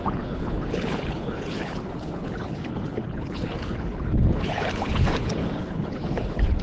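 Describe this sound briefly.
Water sloshing and lapping along the hull of a Hobie Revolution 13 pedal kayak under way on the open ocean, with wind buffeting the microphone.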